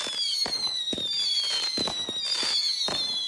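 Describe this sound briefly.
Consumer firework cakes going off in a fused sequence: a rapid run of sharp launch bangs and crackling bursts.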